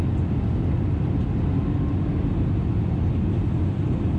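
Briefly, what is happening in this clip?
Steady cabin noise of an Airbus A320neo in flight: engine and airflow rumble, heavy in the low end and even in level.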